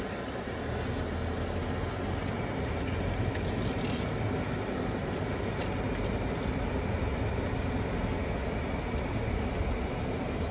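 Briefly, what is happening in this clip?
Road and engine noise heard from inside a moving car.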